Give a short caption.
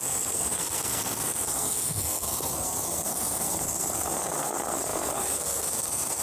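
Water sprinkling onto plants in a steady hiss.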